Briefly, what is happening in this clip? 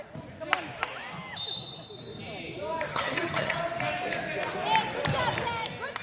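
A basketball bouncing on a hardwood gym floor.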